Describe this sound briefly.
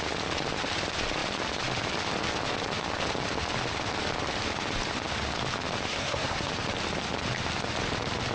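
Steady rain falling, with many separate drops hitting close by as quick ticks over the even hiss of the downpour.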